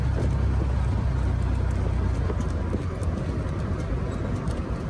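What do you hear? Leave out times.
Vintage military vehicle driving on the road.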